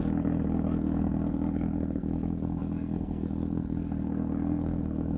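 Kawasaki Ninja ZX-6R's inline-four engine idling steadily through an Austin Racing carbon slip-on muffler, a loud, even exhaust note with no revving.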